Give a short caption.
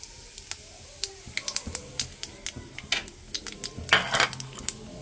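Cumin seeds crackling in hot oil in a kadhai: irregular sharp pops.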